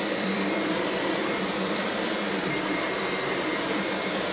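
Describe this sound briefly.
Kirby Ultimate G Diamond Edition upright vacuum running steadily on carpet, its motor and brush roll giving a loud, even hum.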